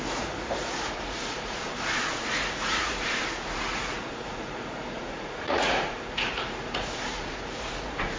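Cloth wiping a kitchen countertop in soft swishes, then a sharp clack about five and a half seconds in as a flat board is set down on the counter, followed by a few lighter taps.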